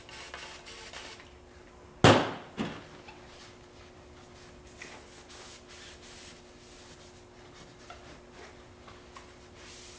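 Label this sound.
aerosol spray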